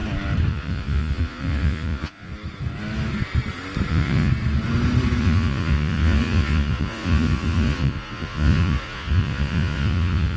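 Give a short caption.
A 2014 KTM 250 XC-W two-stroke dirt bike engine being ridden on a trail, its revs rising and falling with the throttle. It drops off briefly a few times before picking up again.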